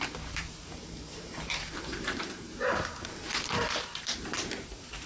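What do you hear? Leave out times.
Footsteps and handling noise in a debris-strewn room: scattered sharp clicks, crinkles and soft rustles at irregular intervals.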